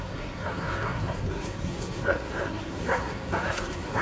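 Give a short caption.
A dog barking over and over in short, quick barks that come in little bursts.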